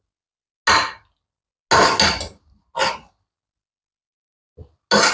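Slotted metal spatula scraping and knocking against a metal cooking pot as it digs into cooked biryani rice, in about five short separate strokes with silence between; the longest is about half a second, near the middle.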